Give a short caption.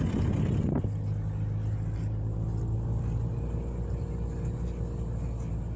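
A motor vehicle's engine running steadily at low revs, with a little wavering in pitch now and then.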